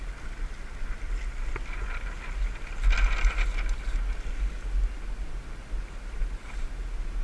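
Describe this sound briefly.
Wind buffeting the microphone of a camera riding on a sail-powered land yacht as it speeds over hard beach sand, under a steady rushing hiss.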